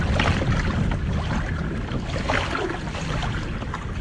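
Water lapping and splashing against a moving fishing kayak's hull, with wind buffeting the microphone as a steady low rumble.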